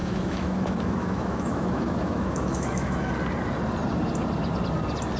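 Outdoor ambience: a steady low rumble, with a low hum that fades out about a second in, and small birds chirping now and then in short high notes.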